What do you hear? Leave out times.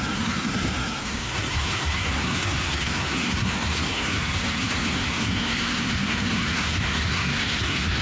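TOMIX N-gauge model train (Twilight Express Mizukaze) running on the layout track: a steady rolling hiss of small wheels on rail over a low motor rumble.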